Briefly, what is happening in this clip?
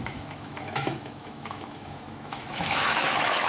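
Boiled chicken pieces frying in hot oil in a pan.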